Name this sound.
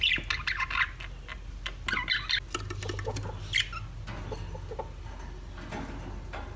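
budgie chick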